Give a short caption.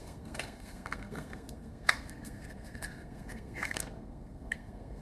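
Handling noise from taking the carbon brush and its spring out of a cordless angle grinder and laying them on a wooden bench.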